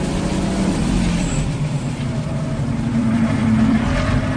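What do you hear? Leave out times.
Hyundai Elantra N's turbocharged 2.0-litre four-cylinder engine, heard from inside the cabin while the car is driven hard on a track lap.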